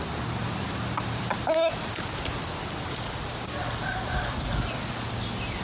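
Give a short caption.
Chickens clucking and giving short calls.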